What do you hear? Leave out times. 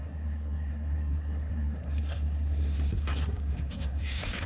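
Paper page of an old book being turned by hand.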